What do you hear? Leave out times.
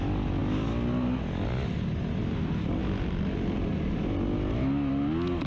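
Dirt bike engine running hard under load, revving up and falling back again and again as the rider works the throttle.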